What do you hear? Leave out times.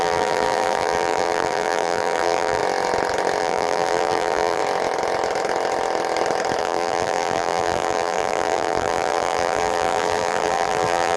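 Fleetwind-60 vintage spark-ignition .60 model airplane engine running steadily on a test stand, driving its propeller.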